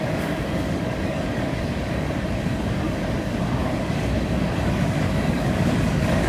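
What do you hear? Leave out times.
Covered hopper cars of a 207-car freight train rolling past on a curve.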